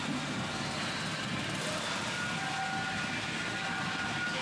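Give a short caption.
The 2004 Mitsubishi Outlander's 2.4-litre four-cylinder engine idling steadily.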